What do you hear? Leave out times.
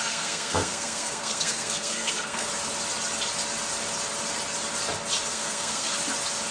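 A kitchen tap is turned on and runs water into a sink, an even rushing hiss, with a few knocks and clatters at the sink.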